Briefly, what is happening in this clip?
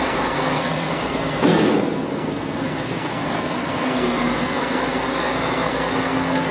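A truck's hydraulic dump hoist being raised under the silage box with the engine running.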